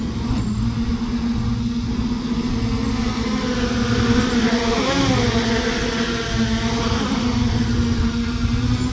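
A small engine or motor buzzing at a steady pitch. It grows somewhat louder toward the middle, where a second pitch briefly rises and falls, then eases off.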